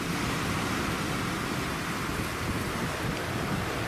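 Steady rushing of wind buffeting the microphone, blended with the wash of surf, with no distinct events.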